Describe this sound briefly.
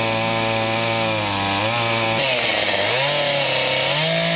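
Large Husqvarna chainsaw on a Westford chainsaw mill ripping lengthwise through a hardwood log, its engine running loud and flat out under load.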